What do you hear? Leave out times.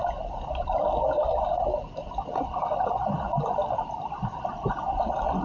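Water gurgling and sloshing unevenly, with a few faint scattered clicks, as heard from a camera in or at the surface of the sea over a coral reef.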